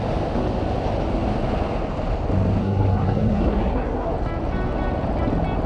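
Trail motorcycle engine running as the bike rides along a dirt track, the engine note rising and falling with the throttle, under heavy wind noise.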